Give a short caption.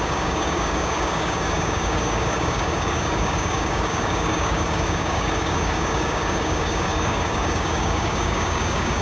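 A road vehicle's engine idling steadily while it waits at a closed level crossing, with a thin, steady high-pitched tone above it.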